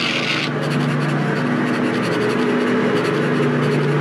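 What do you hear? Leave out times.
Pen scratching across paper in quick strokes as words write themselves onto a book page, over a low, steady droning tone.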